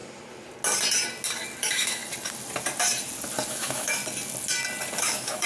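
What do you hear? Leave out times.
Butter, sugar and water sizzling in a stainless steel saucepan as a metal spoon stirs peeled sweet chestnuts, scraping and clicking against the pan.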